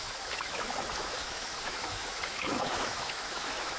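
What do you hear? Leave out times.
River water rushing over a shallow rocky riffle around a kayak's bow, with irregular paddle splashes and water slapping the hull.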